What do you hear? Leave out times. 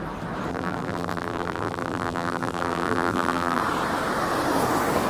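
A vehicle passing on a wet road.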